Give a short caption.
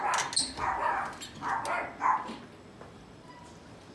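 Clicks as a security screen door opens.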